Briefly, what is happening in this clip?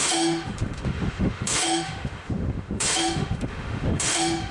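Air rifle shots at the target.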